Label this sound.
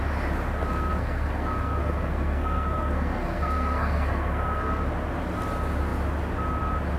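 reversing alarm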